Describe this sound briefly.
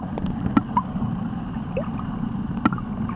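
River water sloshing and splashing around hands and a hybrid striped bass being released in the shallows.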